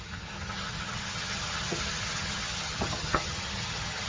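Soft sizzling as cooled boiled milk hits the hot, ghee-cooked banana and semolina mixture in a non-stick pan, with a few faint taps of a wooden spatula.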